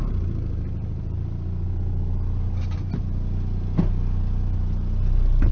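Boat's outboard motor running under trolling throttle after being turned up to get the boat moving, a steady low hum that grows louder about four and a half seconds in. A few sharp clicks and knocks come from gear being handled in the boat.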